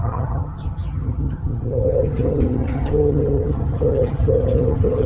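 A pigeon cooing: a run of short, repeated low coos starting about two seconds in, with a few faint chirps of small birds before it.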